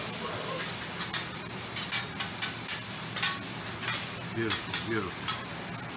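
Meat, shrimp and vegetables sizzling on a steel flat-top griddle while two metal spatulas scrape and clack against the plate, turning and chopping the food: a steady sizzle with frequent sharp ticks of metal on metal.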